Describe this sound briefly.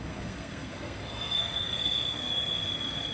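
Double-stack container cars of a CN intermodal freight train rolling past on a curve: a steady low rumble of steel wheels on rail.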